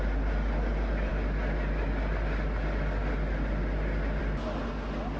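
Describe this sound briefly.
A parked MAN fire engine's diesel engine running steadily, with outdoor street noise.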